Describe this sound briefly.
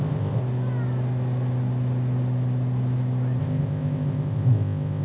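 Steady drone of a passenger aircraft in flight, heard inside the cabin.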